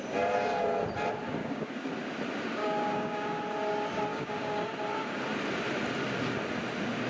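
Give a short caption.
Train whistles sounding.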